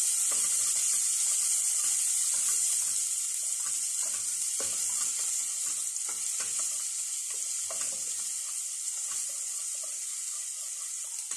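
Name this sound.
frying food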